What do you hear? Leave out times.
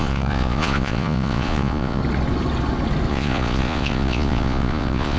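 Small boat's motor running steadily, with scattered knocks and clatter as a lobster pot is hauled up over the gunwale.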